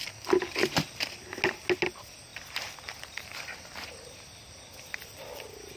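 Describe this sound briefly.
Footsteps through dry leaf litter on a forest floor: scattered crunches and crackles.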